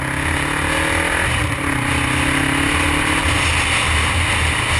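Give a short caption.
Motorcycle engine running while riding, heard from the bike itself over rushing wind.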